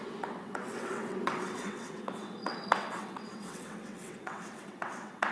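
Chalk writing on a chalkboard: a run of short, irregular scratching strokes with a few sharp taps of the chalk against the board.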